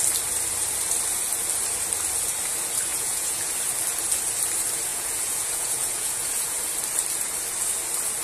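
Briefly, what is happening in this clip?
Steady rain falling on tree leaves and grass: an even hiss with scattered sharp ticks of single drops striking close by.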